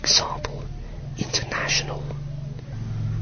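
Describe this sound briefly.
A person whispering in English, in short phrases with pauses, the s and t sounds coming through as sharp hisses. A faint low steady hum runs underneath.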